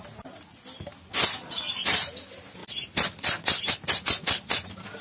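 Pneumatic nail gun nailing plywood strips: two sharp shots a little over a second apart, then a quick run of about eight shots, about five a second.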